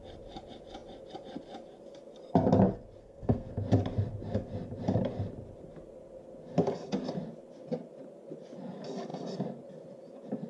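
Aluminium 2020 extrusion rails and a printer bed plate handled on a wooden workbench: knocks as the assembly is set down and shifted, the loudest a little under two and a half seconds in, with scraping and rubbing in between as the rails slide across the wood.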